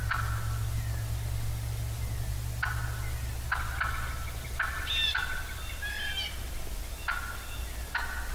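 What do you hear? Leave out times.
Wild turkey hen cutting: irregular, excited bursts of rapid, sharp clucks mixed with yelps that keep coming in runs with short breaks between them.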